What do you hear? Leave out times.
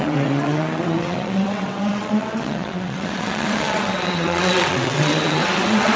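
Rally car engine at full throttle, revving up and dropping back repeatedly as it shifts through the gears.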